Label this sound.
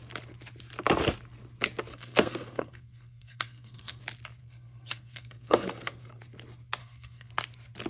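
chalk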